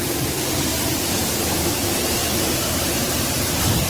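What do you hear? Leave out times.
Steady rushing of a stream cascading over boulders into a rocky pool.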